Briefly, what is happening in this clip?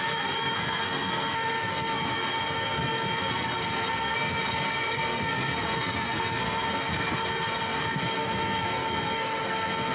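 Heavy manual lathe running while a long boring bar cuts inside the bore of a large metal spindle.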